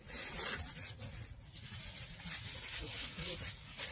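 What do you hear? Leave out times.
Long grass rustling and swishing in irregular bursts as a dog rolls and wriggles on its back in it.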